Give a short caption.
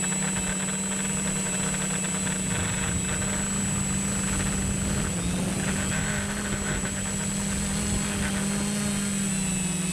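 Quadcopter drone's electric motors and propellers buzzing steadily, heard up close from the camera on board.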